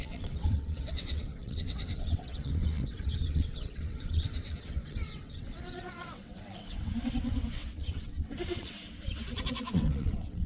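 Goats bleating, several short calls in the second half over a steady low rumble.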